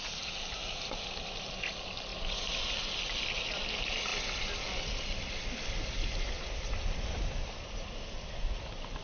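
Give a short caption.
Seasoned cubes of raw meat sizzling as they are pushed off a wooden cutting board into a hot pot on a portable gas burner.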